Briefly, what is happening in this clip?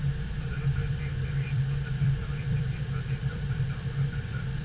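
Steady low hum inside a Boeing 777-200 cockpit while the airliner taxis after landing, its engines at idle.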